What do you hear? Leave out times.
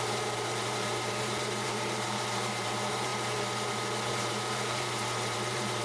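Metal lathe running steadily, its spindle turning a titanium tube during internal thread-cutting: a constant motor and gear hum.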